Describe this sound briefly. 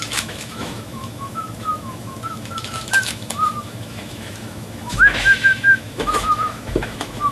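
Whistling: a meandering tune of short clear notes, some sliding up or down, with scattered clicks and rustles of the card boxes being handled.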